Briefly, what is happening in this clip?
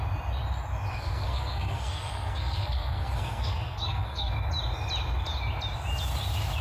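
Several birds singing and calling.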